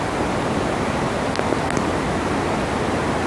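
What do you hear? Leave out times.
Scattered sharp clicks and snaps, about eight in all, over a steady hiss.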